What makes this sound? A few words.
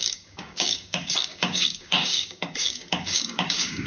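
ratchet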